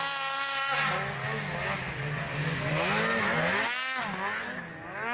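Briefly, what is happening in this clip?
Polaris PRO RMK snowmobiles' two-stroke engines revving hard in deep powder.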